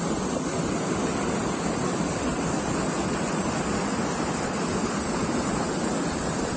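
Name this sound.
stream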